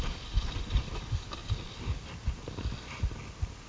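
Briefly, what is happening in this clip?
Mountain bike descending a rough dirt trail at speed: an irregular stream of low knocks and rattles as it bounces over the ground.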